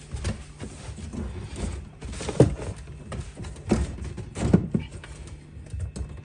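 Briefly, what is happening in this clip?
Handling noise from fitting a plastic push-fit SureStop valve onto 15 mm copper water pipe: scattered knocks, clicks and rustling.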